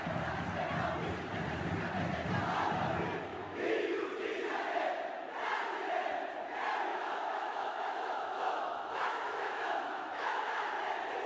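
Large football stadium crowd chanting and singing together, loud and continuous.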